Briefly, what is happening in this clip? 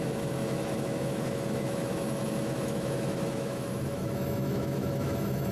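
Helicopter cabin noise heard from inside the cockpit: a steady turbine whine over the rotor and transmission drone.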